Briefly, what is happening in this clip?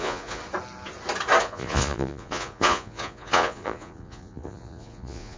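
A fibreglass stepladder being folded and picked up: a run of irregular knocks, clacks and scrapes as its metal spreader braces fold and its legs bump together.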